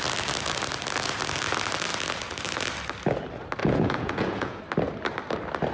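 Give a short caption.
Fireworks going off on the ground.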